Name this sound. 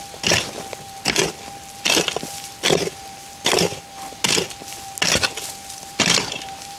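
pick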